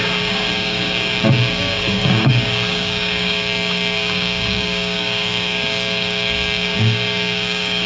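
Steady, low-level electrical mains hum from the stage amplifiers and PA between songs, with a few faint short noises.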